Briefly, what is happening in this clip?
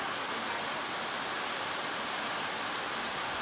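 Steady rainfall, an even hiss that holds at the same level throughout.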